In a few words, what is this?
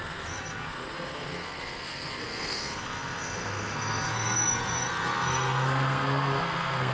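scooter engine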